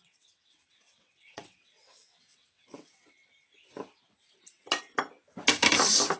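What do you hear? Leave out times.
Ceramic and steel plates knocking and clinking while food is scraped by hand from one plate onto the other.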